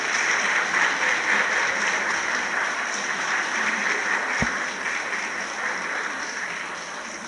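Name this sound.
applause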